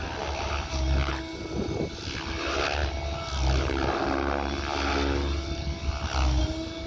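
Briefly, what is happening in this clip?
Specter 700 radio-controlled helicopter flying aerobatics. Its main rotor blades swish and its drive whines, the pitch rising and falling again and again as the rotor is loaded and unloaded through the manoeuvres.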